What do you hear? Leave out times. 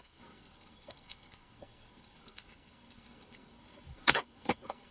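Irregular clicks and taps of small plastic gearbox parts and a lubricant container being handled and set down on a desk.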